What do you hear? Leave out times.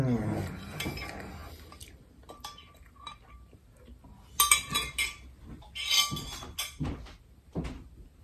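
Metal spoon beating eggs in a glass bowl: rapid clinking of the spoon against the glass, in two spells of quick strikes.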